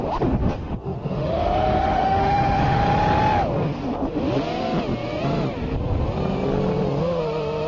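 FPV racing quadcopter's brushless motors and propellers whining, heard from the camera on the drone. The pitch swoops up and down with the throttle: a quick dip and climb in the first second, a high held note for a couple of seconds, then a lower, wavering whine that drops again near the end.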